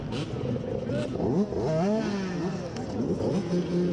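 Dirt bike engines revving, several overlapping, their pitch rising and falling over and over.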